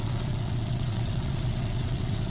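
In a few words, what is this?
aircraft engine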